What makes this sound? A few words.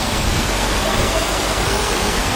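ambience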